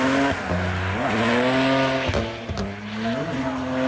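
Drift car sliding sideways: its engine revving high, the pitch climbing, holding and dropping several times as the throttle is worked, over the screech of spinning rear tyres. Two sharp cracks near the middle.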